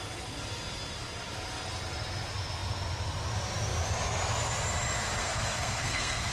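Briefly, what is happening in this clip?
Jet aircraft engines spooling up for takeoff.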